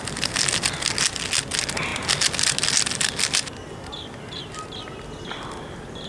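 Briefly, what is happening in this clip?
3x3 Rubik's Cube being speed-solved by hand: rapid flurries of plastic clicks as the layers are flicked.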